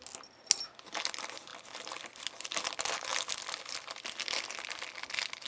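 Clear plastic packaging crinkling as it is handled, holding small line-tap parts, with an irregular crackle and one sharp small click about a second in.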